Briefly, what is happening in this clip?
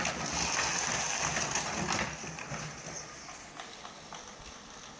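Four-wheeled mobility scooter with plastic bottles strapped around it, rattling and clattering as it drives across rough concrete.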